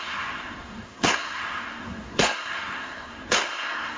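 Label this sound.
pistol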